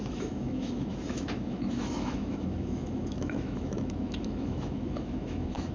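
A person chewing a mouthful of noodles with the mouth closed, with small wet clicks and smacks scattered through it and a sharper click right at the start.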